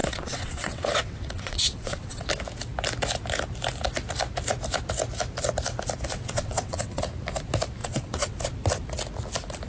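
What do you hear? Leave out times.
Fingernails tapping and scratching on a small butterfly-print paper-covered item, making quick soft clicks and papery scratches.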